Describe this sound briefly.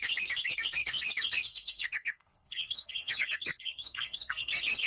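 Ciblek (bar-winged prinia) and trucukan (yellow-vented bulbul) songs layered together.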